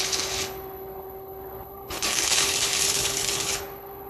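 Electric arc welding crackling and hissing in two short runs: the first stops about half a second in, and the second starts about two seconds in and stops near the end. A faint steady hum runs underneath.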